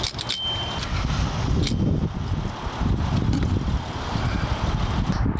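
Gas pump nozzle running fuel into a car's filler neck, with a few metallic clicks of the nozzle and a short high beep in the first second. Wind rumbles on the microphone throughout.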